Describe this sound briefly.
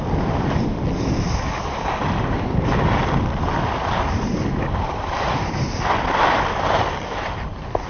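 Wind buffeting a skier's camera microphone during a fast downhill run, with the skis hissing and scraping over the packed snow in swells as they carve each turn.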